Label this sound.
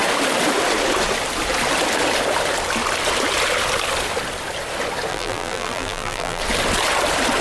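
ocean waves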